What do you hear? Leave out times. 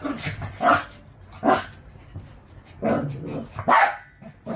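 Small dogs barking as they play: short, sharp barks in quick runs, with a few short lulls between.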